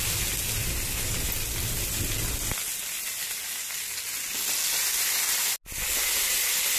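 Boiled chickpeas and diced potato frying in oil in a kadai: a steady sizzle. It thins out about two and a half seconds in, cuts off for an instant about five and a half seconds in, and comes back louder.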